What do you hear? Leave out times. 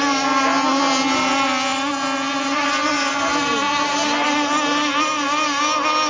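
Several gas-powered radio-controlled racing catamarans running flat out together, their small two-stroke engines making a high whine of many overlapping pitches that waver up and down as the boats pass and turn.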